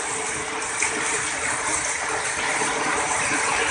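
Steady rain falling, a constant even hiss with no break.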